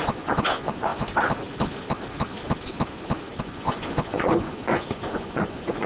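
Computer mouse clicking: a scatter of short, irregular clicks, several a second, a few louder ones about two-thirds of the way in.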